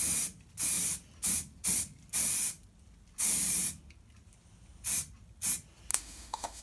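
Aerosol can of weld-through primer spraying onto bare steel in about eight separate bursts of hiss, the last two short, followed by a few faint ticks.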